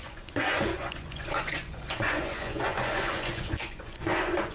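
Hands squishing and sloshing raw chicken pieces in a bowl of broth, vinegar and melted-butter liquid: irregular wet squelches and small splashes as the liquid is massaged into the meat.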